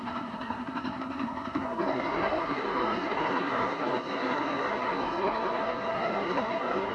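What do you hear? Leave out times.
Chime whistle of a doubleheader of two Lima-built 2-8-4 Berkshire steam locomotives blowing three long blasts as the train approaches at speed, over the steady rumble of the working train.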